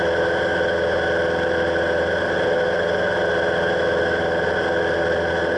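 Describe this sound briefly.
Cessna 172's piston engine and propeller running steadily in flight, heard from inside the cockpit as an even, unbroken drone.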